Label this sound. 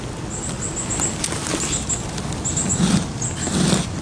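cement smearing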